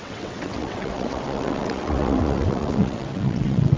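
Steady rain with a low thunder rumble that builds from about halfway through and is loudest near the end.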